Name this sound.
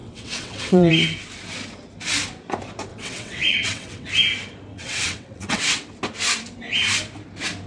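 broom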